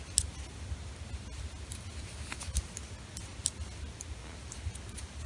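Metal knitting needles clicking faintly and irregularly against each other as stitches are bound off.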